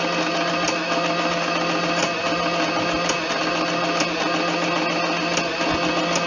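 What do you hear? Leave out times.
Sharp XE-A102 cash register's built-in ink-roller impact printer running steadily as it prints out the programmed settings.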